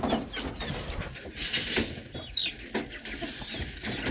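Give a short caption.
Aseel chickens shifting about in wire cages: rustling and scratching, a few sharp knocks and wing flaps.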